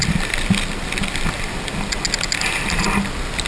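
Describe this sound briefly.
Snowboard sliding down a snowy slope: a faint steady hiss of the board on the snow, with scattered small crackles.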